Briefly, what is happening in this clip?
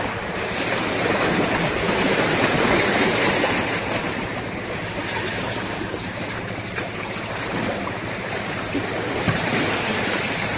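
Small Black Sea waves washing onto the shore: a steady rush of surf that swells and eases slowly.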